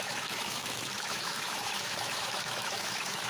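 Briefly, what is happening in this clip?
Water rushing and swirling steadily in a whirlpool vortex.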